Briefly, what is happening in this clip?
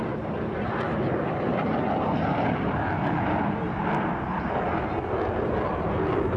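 Loud, steady jet noise from a US Navy Blue Angels F/A-18 Hornet's twin turbofan engines as the jet flies past and climbs away.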